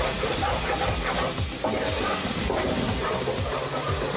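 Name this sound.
frying pan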